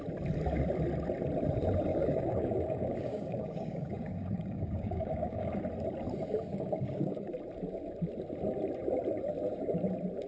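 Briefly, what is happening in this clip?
Muffled underwater water noise picked up by a submerged camera, a dull continuous rushing and gurgling with nothing above the low end.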